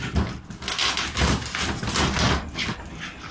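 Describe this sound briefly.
A cat scratching and pawing at the bottom of a folding accordion door, its claws scraping and the door's panels rattling in quick clattering bursts. The bursts come in two bouts.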